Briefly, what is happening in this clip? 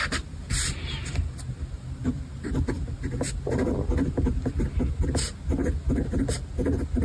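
Fine nib of a Pilot Prera fountain pen scratching faintly across paper in many short strokes, with brief pauses between words. The nib has a little feedback and writes without skipping.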